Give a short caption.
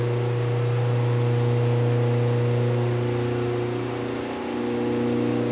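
A steady mechanical drone.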